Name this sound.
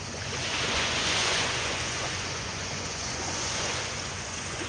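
waves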